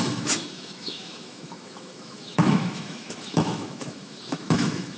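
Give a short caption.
Basketball dribbled on paving.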